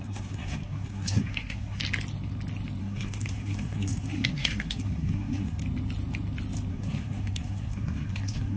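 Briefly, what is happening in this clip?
Block of mozzarella cheese rubbed up and down a flat handheld metal grater over a plastic bowl: irregular raspy scrapes, one stroke after another.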